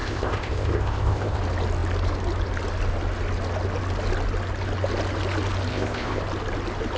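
Shallow river water flowing steadily, a continuous rushing noise.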